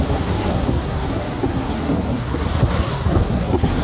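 Wind buffeting the microphone over a steady rush of water aboard a motor cruiser on the harbour, with a few faint knocks.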